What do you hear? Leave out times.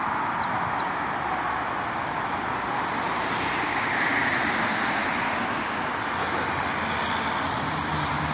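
Steady road traffic noise from cars on the street, with no crossing bell or train to be heard.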